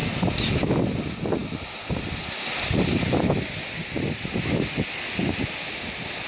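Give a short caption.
Small Baltic Sea waves breaking and washing on a sandy beach.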